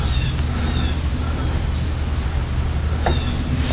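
Cricket chirping steadily, about three high chirps a second, over a steady low hum.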